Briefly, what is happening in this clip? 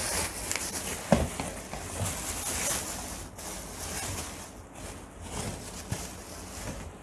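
Thin plastic wrapping rustling and crinkling as it is pulled off a fan's wire guard.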